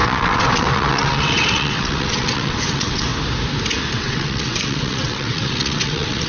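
Metal vegetable peeler scraping the skin off a raw turnip: a run of short, irregular rasping scrapes as the peel comes away in one long strip.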